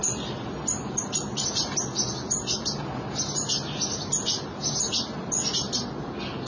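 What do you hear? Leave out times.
A family of European goldfinches, an adult with fledglings, chirping.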